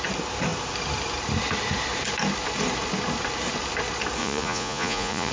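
Rotating display turntable turning a LEGO minifigure, with faint, unevenly spaced ticks and clicks and a few soft low thumps around the middle.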